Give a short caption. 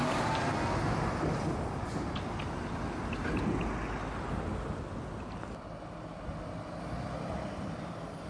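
Lorry diesel engines pulling away from a junction and passing close one after another over steady road traffic.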